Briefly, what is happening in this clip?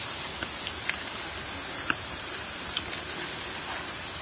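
Steady, high-pitched chorus of insects droning in the forest, with scattered faint clicks and rustles.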